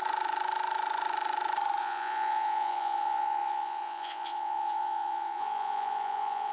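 Dual-cylinder 12-volt portable air compressor running with a loud, steady hum as it inflates a freshly plugged car tire.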